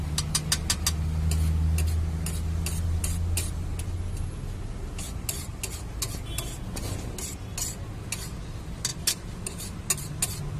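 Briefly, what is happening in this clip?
A flat metal spatula scraping and clacking against a large steel griddle as thick ragda is stirred and mixed, in quick irregular clicks, with food sizzling.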